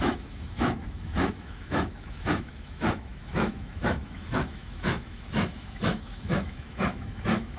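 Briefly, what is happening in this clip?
LMS Black 5 steam locomotive pulling away with a train.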